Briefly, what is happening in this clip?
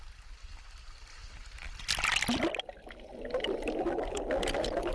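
Moving water heard as a camera is dunked.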